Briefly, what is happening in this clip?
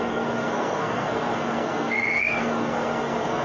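Steady interior noise of a resistor-controlled Meitetsu 6000 series electric train.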